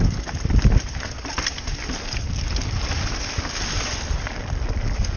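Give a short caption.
Mountain bike descending a rocky trail at speed: wind rumbling on the microphone, tyres crunching over loose stones, and scattered sharp knocks and rattles as the bike hits rocks.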